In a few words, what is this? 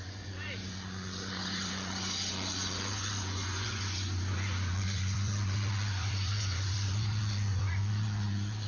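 engine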